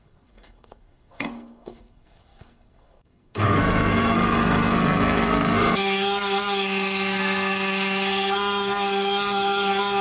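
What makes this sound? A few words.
scroll saw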